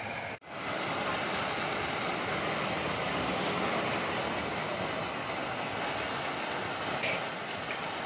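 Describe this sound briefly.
Gas blowtorch flame hissing steadily on a crucible of melting metal.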